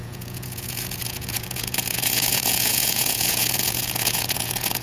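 Zinc galvanizing on a steel EMT conduit sizzling and crackling as it burns off the red-hot pipe in an induction heater's work coil. The crackle grows louder about one and a half seconds in, over a steady low hum.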